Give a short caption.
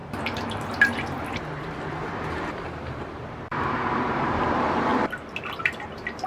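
Liquid sumi ink trickling and dripping as it is strained through a sieve into a ceramic bowl. It comes in three spells.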